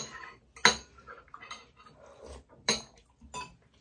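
Metal spoon and chopsticks clinking and scraping against bowls, a plate and plastic food containers while eating, in scattered sharp clicks, the loudest about a second in, with some chewing between them.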